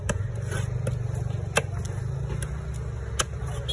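A big fish-cutting knife striking the fish and the wooden chopping block: four sharp knocks at uneven intervals, the loudest a little before halfway and near the end. Under them runs a steady low engine hum from a nearby vehicle.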